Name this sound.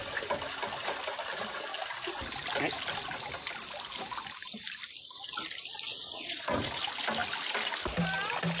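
scraping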